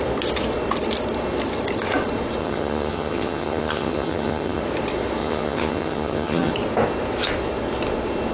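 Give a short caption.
A person chewing and biting food, with occasional crunches and many short, sharp clicks.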